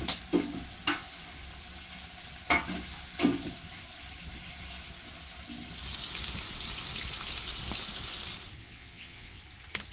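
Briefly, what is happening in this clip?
A metal spoon clinks against a steel bowl several times.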